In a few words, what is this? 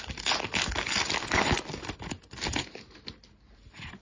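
card pack wrapper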